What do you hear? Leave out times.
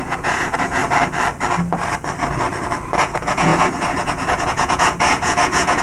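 Faber-Castell PITT pastel pencil shading on sanded PastelMat paper: a faint, continuous scratchy rubbing of pencil strokes.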